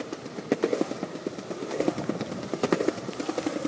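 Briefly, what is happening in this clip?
Skateboard wheels rolling over pavement, a continuous rumble broken by irregular sharp clacks as the board goes over cracks and bumps.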